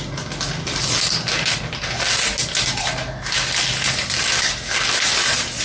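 Plastic packaging bag crinkling and rustling as it is handled and opened: faint, irregular crackles.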